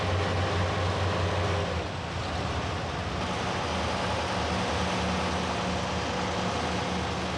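Diesel engine of a heavy hydraulic platform trailer running steadily. About two seconds in, its note shifts to a different pitch.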